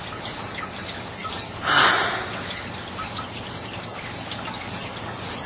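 Outdoor background with small birds chirping faintly and repeatedly, about twice a second. A brief rush of noise, the loudest thing here, comes about one and a half seconds in.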